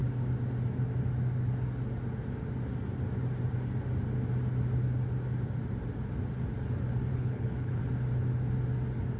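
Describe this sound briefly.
Steady low mechanical hum with a strong low tone, unchanging throughout.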